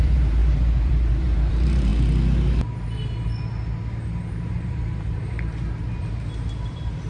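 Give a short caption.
Street traffic noise: a continuous low rumble of cars and other road vehicles.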